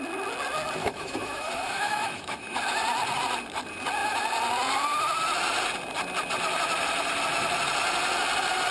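Radio-controlled car's motor whining as it drives on pavement, heard from on board, over rough tyre and road noise. The whine rises and falls in pitch with speed, then climbs gradually in the second half.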